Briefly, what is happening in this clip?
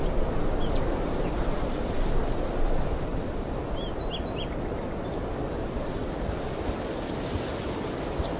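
Steady wind across an open field of barley, rising in gusts a few times, with small birds chirping in short rapid trills now and then.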